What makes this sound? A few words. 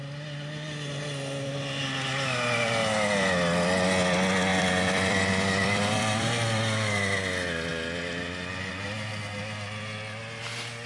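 buggy engine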